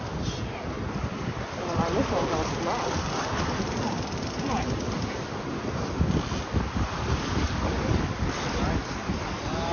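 Steady wind rushing over the microphone, mixed with sea surf, with brief snatches of faint voices a couple of seconds in.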